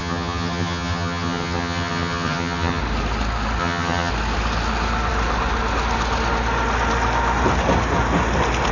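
Tractor diesel engine running under load, driving a tractor-mounted rice-straw shaver (toka machine) through paddy stubble. The steady engine-and-machinery noise grows gradually louder as the tractor comes closer.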